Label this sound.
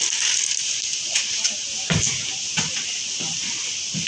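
footsteps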